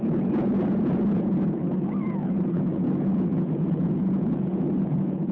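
Worm-shaped children's amusement ride (gusanito) in motion, heard from the seat: a loud, steady rumble.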